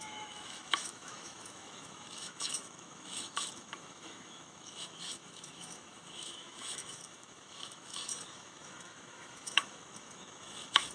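Knife cutting a tomato on a wooden cutting board: scattered sharp taps of the blade on the wood, the loudest two near the end, over a faint steady background.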